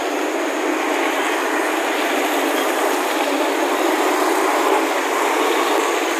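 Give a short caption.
Street traffic: motor scooters and cars passing, a steady mix of engine and tyre noise.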